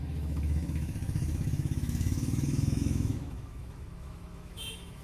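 A motor vehicle engine passing by, rising to its loudest about two and a half seconds in and then fading away. A short high-pitched chirp follows about four and a half seconds in.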